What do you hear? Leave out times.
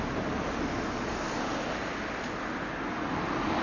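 Road traffic passing: vehicles swelling and fading in turn.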